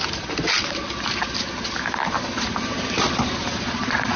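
Toyota 4Runner's engine running at low revs as the truck crawls through a rocky rut, with a handful of sharp crunches and knocks from the trail, the loudest about three and a half seconds in.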